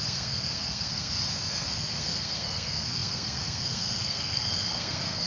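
Steady outdoor background noise: a low rumble under a continuous high-pitched drone, with no distinct event.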